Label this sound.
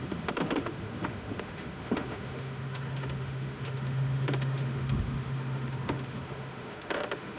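hand tools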